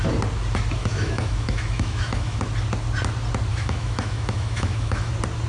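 Tok Sen massage: a wooden mallet tapping a wooden wedge held against the body, giving a steady rhythm of sharp wooden clicks about four a second over a low hum.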